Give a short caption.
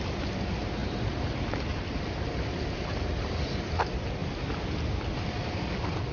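Steady wind buffeting the microphone over the wash of a wide river.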